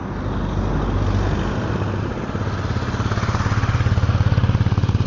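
Motor vehicle engine running close by with a fast, even pulsing, getting louder and slightly higher in pitch from about two and a half seconds in.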